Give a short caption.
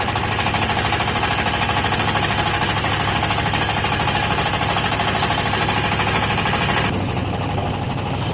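Hand-cranked single-cylinder diesel engine of a wooden country boat, just caught and running with a rapid knock.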